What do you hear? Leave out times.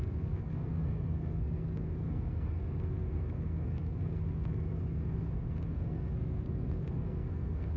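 Cabin noise inside an Airbus A319 in flight: a steady low drone of the engines and rushing air.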